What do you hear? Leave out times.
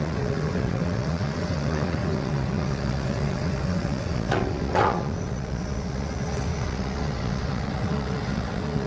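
Hydraulic excavators, a Kobelco and a Hitachi, working a trench: steady diesel engine drone with a faint steady whine, broken by sharp metallic clanks and knocks from the digging. The clanks come singly a few times.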